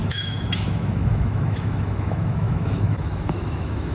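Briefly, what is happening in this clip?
A metal spoon clinking against a small feeding bowl.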